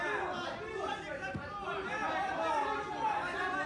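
Several people talking at once: indistinct, overlapping chatter.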